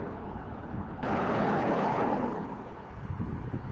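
Passing car on the road: a steady rush of tyre and engine noise that drops away, comes back abruptly about a second in, then fades out over the last second or so.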